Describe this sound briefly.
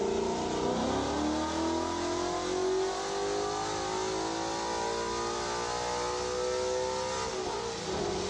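A 2012 Ford Mustang Boss 302's 5.0 L V8, tuned for E85, making a full-throttle pull on a chassis dyno.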